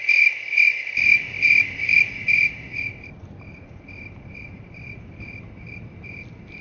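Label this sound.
cricket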